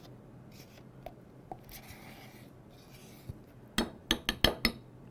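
A metal spoon scraping chocolate frosting out of a plastic tub, then five quick taps of the spoon on the rim of a glass Pyrex measuring cup about three and a half seconds in, knocking the frosting off.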